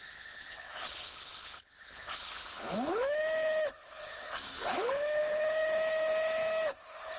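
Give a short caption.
Steam whistles being blown on a steam engine. First a chord whistle of several notes sounds in a run of short blasts.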